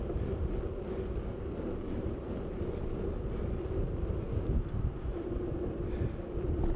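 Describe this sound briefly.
Wind buffeting the microphone of a handlebar-mounted camera on a moving bicycle, with rolling noise from the bike.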